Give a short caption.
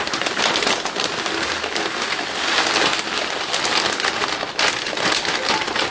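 Soil being poured and spread as a layer into a worm-farm container. It makes a continuous rustle full of small crackles and ticks.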